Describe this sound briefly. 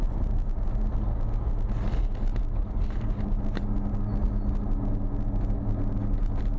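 Motor vehicle driving at speed on a paved road: steady engine drone and road rumble, heavy in the low end, with many short clicks and knocks.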